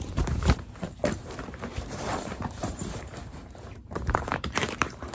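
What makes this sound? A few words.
packing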